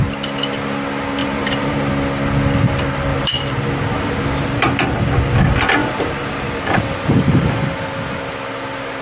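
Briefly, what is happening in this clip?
Metal hand tools clinking and knocking as a breaker bar and socket are handled and fitted onto a tie rod nut, in scattered short clinks, over a steady background hum.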